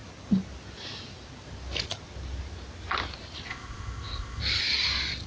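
Whiteboard marker writing on a slick homemade whiteboard, faint and scratchy, with two sharp clicks a little over a second apart. About four seconds in comes a brief rubbing as the writing is wiped off the board.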